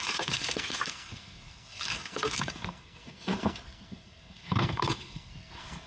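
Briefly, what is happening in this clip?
Split firewood being pulled out of a plastic mesh bag: the bag rustles and the pieces of wood knock together.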